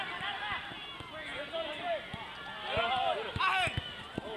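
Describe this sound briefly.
Several players shouting and calling to one another during a futsal match, short raised voices overlapping throughout.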